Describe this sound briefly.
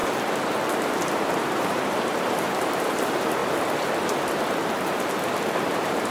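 Steady light rain falling: an even hiss with many small drop ticks.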